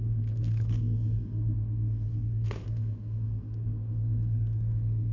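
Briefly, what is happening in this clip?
Chevrolet Silverado pickup's engine running steadily at a low, even hum, its chain hitched to logs to drag them out. A few sharp clicks and knocks sound over it.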